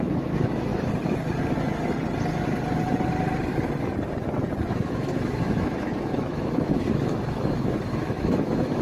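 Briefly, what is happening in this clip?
Motorbike engine running steadily at low speed, heard from on board while riding.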